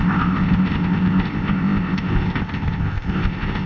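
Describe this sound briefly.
The engine of a snow-plow vehicle runs steadily and loudly while its plow blade pushes snow.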